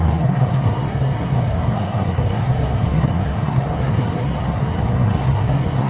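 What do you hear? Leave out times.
Steady road and engine rumble heard from inside a moving car.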